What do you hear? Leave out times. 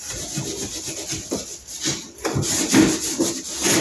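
Cloth towel rubbing and wiping over a plastic Lincoln Town Car grille in uneven scrubbing strokes.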